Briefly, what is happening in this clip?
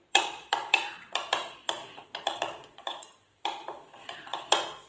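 Metal spoon beating yogurt and spice powders in a bowl, quick repeated strokes scraping and clinking against the bowl's sides.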